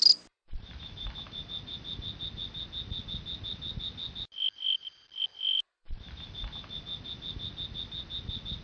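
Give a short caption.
Crickets chirping.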